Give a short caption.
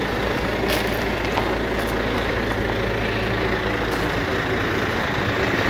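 A truck's reversing alarm beeping at a steady repeated rhythm over the low running of a truck engine.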